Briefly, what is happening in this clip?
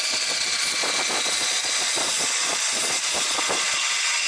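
Electric jigsaw running steadily, its blade cutting a curved line through a thick wooden board.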